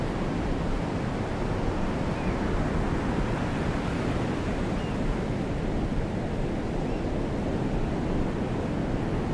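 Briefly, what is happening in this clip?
Ocean surf breaking and washing in: a steady, unbroken rush of waves.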